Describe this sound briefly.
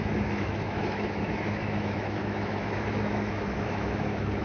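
Jet ski engine idling: a steady low hum, with wind noise on the microphone.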